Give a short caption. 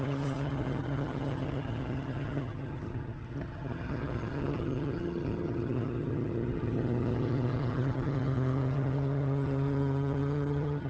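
Kawasaki ZX-10R inline-four engine under way.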